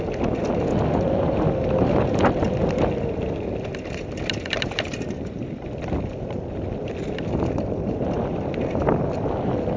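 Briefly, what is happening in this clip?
Fuji Thrill mountain bike descending dirt singletrack: a steady rush of tyres rolling over dirt and air over the microphone.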